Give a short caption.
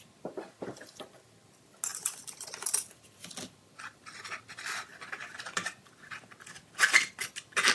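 A palette knife scraping acrylic paint across a canvas in short, irregular strokes. The sound is faint.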